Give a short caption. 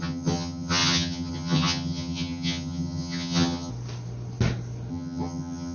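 Packaging box being handled and opened: scattered clicks and rustles.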